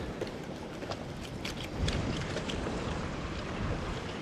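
Wind buffeting the microphone over small waves washing among shoreline rocks, with a few light clicks and taps in the first couple of seconds.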